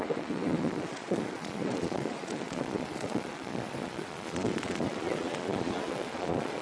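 Wind buffeting the microphone in uneven gusts, over the wash of surf breaking on the beach.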